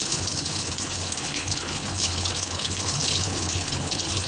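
Garden hose spray pattering onto the crown of a rabbit-fur felt hat: a steady hiss full of fine crackling drops, with a low steady hum underneath.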